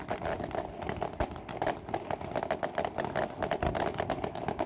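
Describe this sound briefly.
Fireworks display: a dense, continuous run of crackling pops and sharp bangs, with a few deeper booms among them.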